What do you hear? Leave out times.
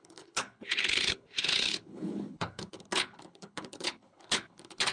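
Small magnetic balls clicking and clattering against each other as sheets of them are pressed, slid and snapped into place by hand, with rapid runs of sharp clicks broken by several longer rubbing, scraping stretches.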